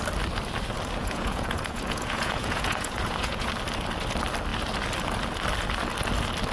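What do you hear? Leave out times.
Bicycle tyres rolling over a gravel and leaf-strewn woodland path.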